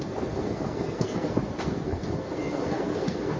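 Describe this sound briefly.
Moving passenger train heard from on board: the steady running rumble of the coach's wheels on the rails, with frequent light clicks from the track.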